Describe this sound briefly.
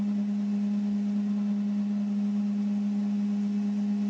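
Metal lathe taking a turning cut on steel bar held in the chuck without a tailstock centre.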